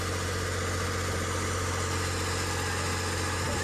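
Tractor engine running steadily with a constant low drone.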